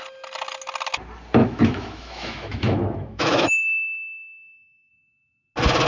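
Hand tin snips cut galvanized sheet metal in quick clicks for about the first second. About three and a half seconds in there is a bright ding, one ringing tone that fades away over about two seconds. Near the end a Lockformer Pittsburgh lock-forming machine starts running with a loud, dense rattle.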